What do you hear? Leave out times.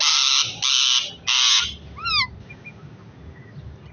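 Indian ringneck parrots calling: a short rising-and-falling call.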